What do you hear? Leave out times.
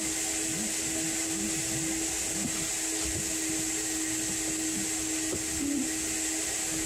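Vacuum cleaner running steadily while cleaning a car's interior: an even motor hum with a high airflow hiss.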